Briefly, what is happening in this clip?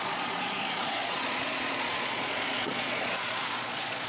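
A motor running steadily under a broad, even rushing noise, with a couple of brief knocks later on.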